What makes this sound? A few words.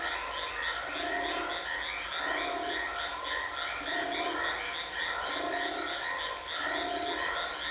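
frogs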